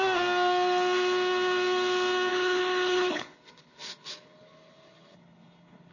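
Pulsed MIG welder arc running a bead on aluminum: a steady pitched buzz with hiss for about three seconds, stopping abruptly.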